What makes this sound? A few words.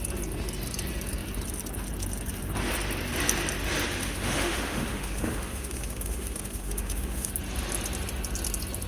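water tap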